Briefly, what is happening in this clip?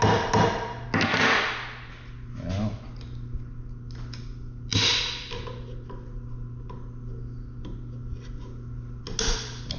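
Hand tools working a large steel snap ring into its groove on a Case XT drive motor shaft clamped in a vise: irregular metallic taps, clicks and knocks, with a few longer scrapes, over a steady low hum.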